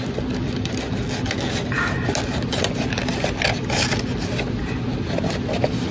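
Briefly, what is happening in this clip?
Small clicks and rustles of hands handling a wind-up plastic butterfly and tucking it into a paper box, over a steady low background hum.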